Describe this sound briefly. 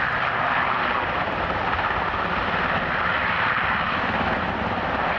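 Westland Sea King helicopters running close by: steady turbine and rotor noise from hovering and ground-running aircraft.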